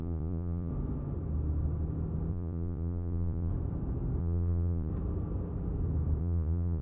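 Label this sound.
vehicle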